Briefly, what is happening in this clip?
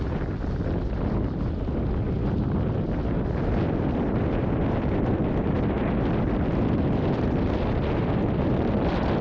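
Steady, loud wind noise buffeting the microphone of a car driving along a dirt desert track, with the rumble of the car and its tyres underneath.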